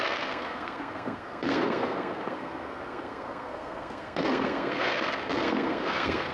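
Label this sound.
fire engine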